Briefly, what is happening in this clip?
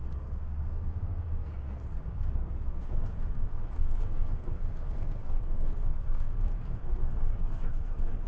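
City bus heard from inside while driving: a low rumble of the drivetrain and tyres, with small rattles and clicks from the fittings.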